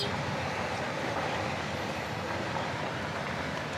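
Steady low rumble of a vehicle driving on an unpaved road, with a brief high-pitched tone right at the start.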